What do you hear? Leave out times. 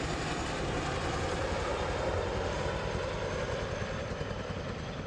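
RAF Chinook tandem-rotor helicopter flying past, its rotors beating and its twin turbine engines whining.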